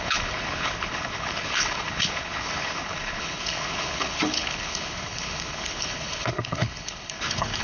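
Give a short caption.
Steady patter of rain, with scattered light clicks and knocks from vegetables and cookware being handled.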